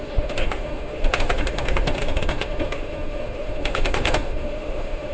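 Typing on a Gateway AnyKey keyboard: short bursts of keystrokes with pauses between them, over a steady low hum.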